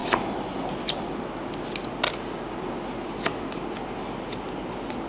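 Pokémon trading cards being handled and flipped through by hand: a handful of short, soft card clicks and slides spread over a few seconds, above a steady background hiss.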